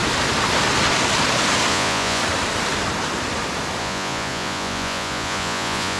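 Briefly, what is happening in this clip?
Sea surf breaking and washing in over shoreline rocks.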